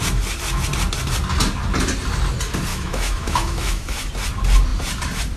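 Half-boar, half-badger shaving brush scrubbed and swirled on a puck of shaving soap, a scratchy bristly rubbing in quick repeated strokes. The brush is being loaded thick with soap before water is added to build the lather.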